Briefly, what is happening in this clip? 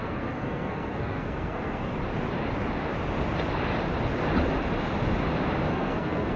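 Whitewater rapids rushing steadily, a continuous loud wash of churning river water, with low rumbling gusts on the microphone.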